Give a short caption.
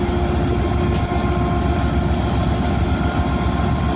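A diesel locomotive running while standing still: a steady, loud engine rumble with a constant humming whine over it.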